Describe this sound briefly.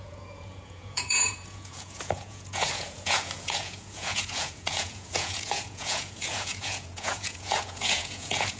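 Metal spoon clinking and scraping against a bowl while stirring flattened green rice (cốm dẹp) moistened with coconut water.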